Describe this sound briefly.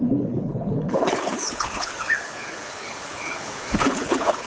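River water sounds: a muffled underwater rumble.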